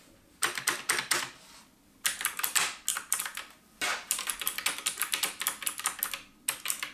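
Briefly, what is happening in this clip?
Xenics Titan Optical V2 mechanical keyboard with Outemu optical blue switches being typed on rapidly: dense flurries of sharp, clicky keystrokes with short pauses between them.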